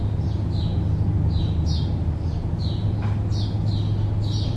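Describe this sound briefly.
Small birds chirping.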